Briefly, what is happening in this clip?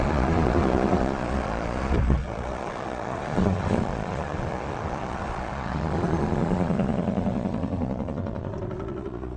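Scania Longline truck's engine running hard through its exhaust stacks, its pitch rising and falling as it accelerates and changes gear, over steady road and tyre noise.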